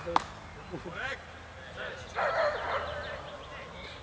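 Two sharp handclaps right at the start, then a low outdoor murmur of distant voices. About two and a half seconds in comes a brief high-pitched call lasting under a second.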